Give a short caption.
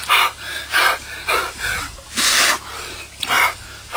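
Water splashing as someone wades through shallow water carrying another person.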